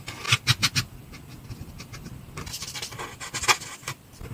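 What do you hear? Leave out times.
Felt-tip alcohol marker scratching on paper in quick clusters of short strokes, with low rubbing and handling noise between them.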